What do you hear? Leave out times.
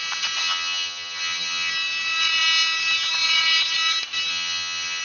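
End mill on a milling machine cutting an aluminium billet: a steady high, many-toned whine from the cut. It dips briefly several times.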